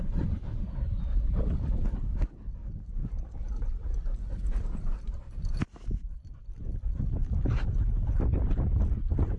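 Heavy wind rumble and irregular knocks from an action camera strapped to a running husky, the dog's strides and movement jolting the mount, with dog sounds mixed in.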